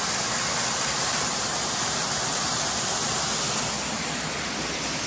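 Waterfall rushing over rocks: a steady, loud noise of falling water.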